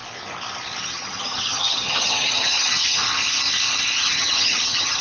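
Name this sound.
hiss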